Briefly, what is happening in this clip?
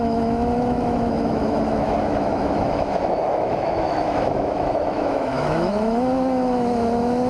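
Multirotor's brushless motors (SunnySky 2216 1100kv) spinning 9x5 props in flight, a steady whine whose pitch falls and climbs with the throttle.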